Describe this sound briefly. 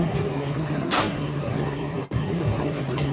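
Indesit IDC8T3 condenser tumble dryer running: a steady low motor and fan hum with the drum turning, broken by irregular clicks and knocks from the load tumbling inside the drum.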